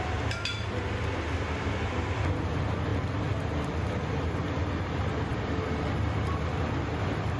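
Steady low rumble and hiss of stovetop cooking under the frying pan, with a brief clink just under half a second in.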